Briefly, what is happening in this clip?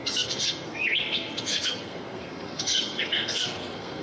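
Wild birds chirping and calling in scattered bursts over a steady background hiss.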